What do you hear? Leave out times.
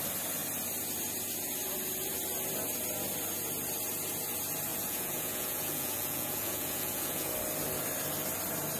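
Rhino Resaw band resaw, driven by an 11 kW electric motor, running steadily while its band blade cuts a wooden cant into 38 x 38 mm timber.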